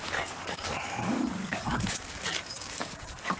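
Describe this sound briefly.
Shiba Inu jumping up and pawing at a person: quick scattered claw taps and scuffles on concrete and against trouser fabric.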